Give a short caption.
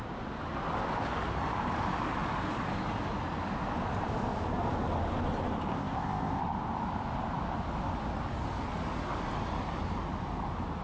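Street traffic.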